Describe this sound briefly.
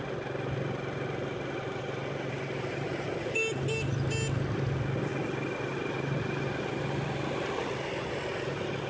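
Motorbike running steadily on the move, with road and wind noise.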